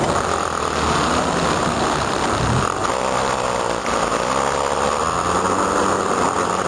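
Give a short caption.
Steady engine and road noise heard from on board a moving vehicle, with a constant hiss over it.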